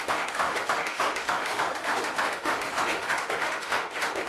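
Audience applauding: many hands clapping densely, thinning slightly near the end.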